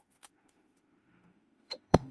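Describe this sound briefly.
Hammer blows on steel punches, a cold chisel and letter stamps, driving a design into a thin copper disc on a steel anvil block.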